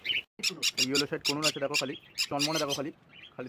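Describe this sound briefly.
Caged pet parrots, cockatiels and conures, calling and squawking over and over in repeated bursts with short gaps between them.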